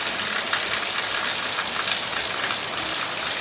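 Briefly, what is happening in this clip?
Heavy rain falling steadily: a dense, even hiss with scattered sharp drop taps.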